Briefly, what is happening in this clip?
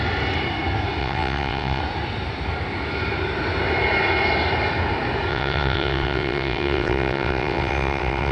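Airbus A320neo jet airliner's engines heard at a distance as it rolls down the runway.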